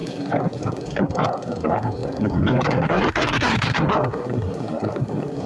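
Steady rush of wind and road noise from a vehicle on the move, with a loud rushing burst about two and a half seconds in that lasts about a second and a half.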